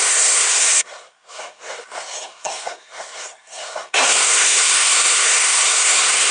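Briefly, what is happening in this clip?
Wooden sled rubbing and sliding over the cast-iron table saw top in a run of short strokes.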